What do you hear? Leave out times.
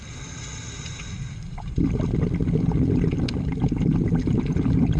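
Scuba diver breathing through a regulator, heard through the camera housing underwater.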